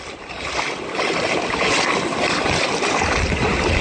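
Shallow water washing over a sandy shore, a steady hiss, with a low rumble on the microphone from about three seconds in.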